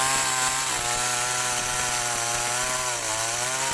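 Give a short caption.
Two-stroke chainsaw ripping a log along its grain under full throttle. The engine note sags and recovers again and again as the chain bites and clears, under a steady chip-cutting hiss.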